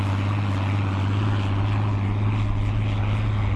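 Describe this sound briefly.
Volvo BM tractor's diesel engine running hard under heavy load while pulling a plough, a steady deep drone.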